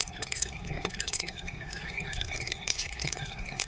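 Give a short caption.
Spatula and pan scraping and clicking as scrambled eggs are tipped onto a ceramic plate: scattered light clicks and scrapes over a faint steady high whine.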